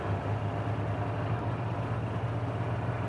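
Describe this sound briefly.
Gator utility vehicle's engine running steadily while driving, with tyre and road noise underneath.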